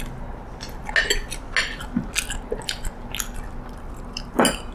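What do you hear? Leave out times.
Metal spoon and fork clinking and scraping against a ceramic plate while fried chicken is cut: a dozen or so short, sharp clinks at uneven intervals.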